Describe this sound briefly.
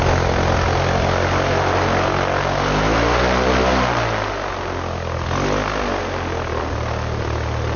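Small propeller airplane's piston engine running on the ground.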